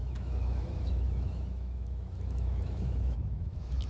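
Steady low rumble of a fishing boat's engine running at idle, with wind noise on the microphone.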